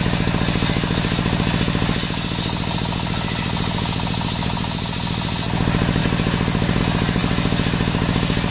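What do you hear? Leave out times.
Engine-driven table circular saw running steadily while ripping young coconut wood lengthwise into beams, with the engine's low hum under the saw.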